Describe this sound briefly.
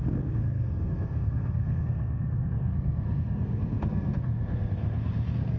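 Sport motorcycle engine idling steadily, with a few sharp clicks.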